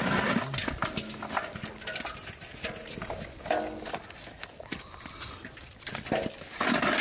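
Hands squelching through wet mud as fish thrash and slap in it, in a run of irregular wet knocks. Near the end comes a louder burst of thrashing and splashing as a caught fish lands among the others in the metal basin.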